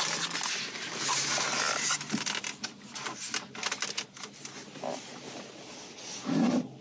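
Hands handling a loosened plastic trim panel on a microfiber cloth: rustling with many light plastic clicks and taps, and a louder dull rub or bump near the end.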